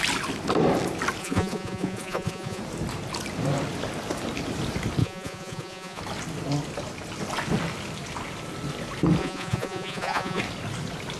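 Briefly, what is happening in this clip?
Gondola oar dipping and pulling through canal water: irregular splashing, swirling and trickling with each stroke. A few sharp knocks stand out.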